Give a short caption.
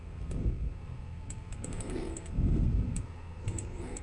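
Scattered clicks of a computer mouse and keyboard, in small clusters, with a few soft low thumps and a faint steady electrical hum underneath.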